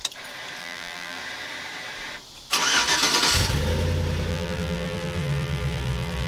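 Chevy pickup engine cranked by the starter about two and a half seconds in, catching within a second and settling into a steady, deep idle. The exhaust runs through what is thought to be a Flowmaster 40 Series muffler, with the stock cam still in.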